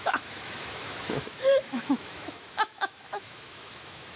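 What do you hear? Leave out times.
A woman laughing in a few short bursts over a steady background hiss.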